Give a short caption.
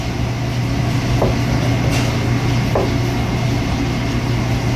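Chef's knife slicing through a pork loin.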